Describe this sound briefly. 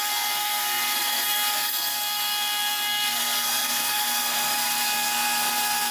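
CNC-driven wood router spinning a 5/8-inch two-flute carbide bit at around 21,000 RPM while it surfaces the face of a maple slab: a steady high whine over the rasp of the bit cutting wood.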